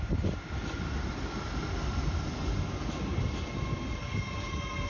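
Hitachi Azuma electric train (LNER Class 801) running past along the platform: a steady rumble of the wheels on the rails with a couple of knocks in the first second, and a steady electric whine from its traction equipment, a second set of whining tones coming in about three and a half seconds in.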